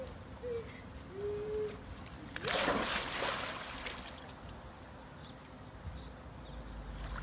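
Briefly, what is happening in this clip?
A child jumping into a swimming pool.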